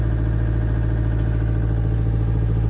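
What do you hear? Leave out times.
Bitelli BB632 asphalt paver's diesel engine running steadily.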